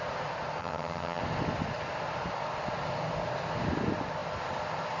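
John Deere T670i combine harvester running steadily while cutting barley: a constant machine drone from the engine and threshing works, with faint steady whining tones. Two brief low swells come about one and three and a half seconds in.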